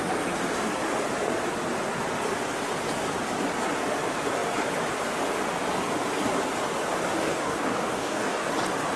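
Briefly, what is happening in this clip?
Light rain falling outdoors: a steady, even hiss, with a few faint ticks.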